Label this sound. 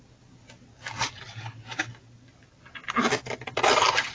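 book page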